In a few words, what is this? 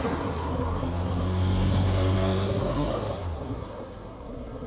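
car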